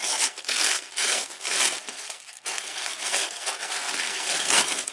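Lime-green tissue paper crinkling and rustling as it is pulled open and unwrapped by hand, in an irregular run of crackly bursts.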